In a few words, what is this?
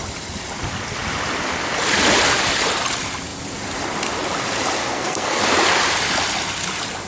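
surf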